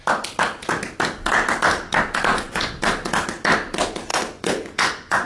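Audience hand clapping, starting suddenly and running on in a steady rhythm of about three claps a second.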